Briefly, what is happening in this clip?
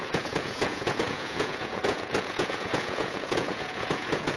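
Fireworks display going off in rapid succession: a continuous, dense crackle of many sharp bangs and pops.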